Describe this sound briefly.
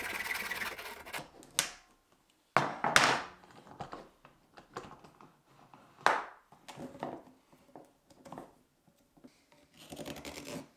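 Intermittent knocks and scrapes of a flexible plastic drain hose being handled on a wooden workbench.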